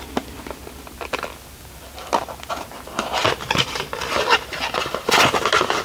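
Small cardboard product box being opened by hand: the flap is pulled open and a folded paper insert is slid out, giving faint scattered crackles and rustles of card and paper that get busier and louder in the second half.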